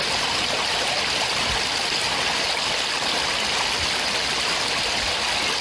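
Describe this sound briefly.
Mountain creek flowing steadily: an even, unbroken sound of running water.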